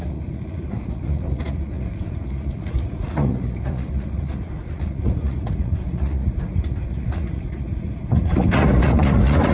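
Horse being unloaded from a metal stock trailer: scattered small clicks and clanks of the gate and fittings over a steady low rumble, then, about eight and a half seconds in, a loud run of thumps and clatter as the horse's hooves strike the trailer floor on its way out.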